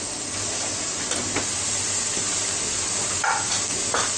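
Onion, tomato and spice masala sizzling steadily in a stainless steel pot on high heat, with a metal spoon clinking against metal about five times as the spice is added and stirred in.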